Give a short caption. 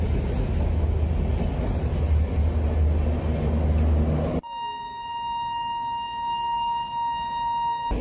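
Passenger train passing close, a steady rolling rumble of coaches on the rails.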